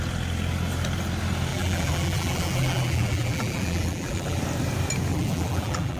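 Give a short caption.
An engine running steadily with a low, even drone.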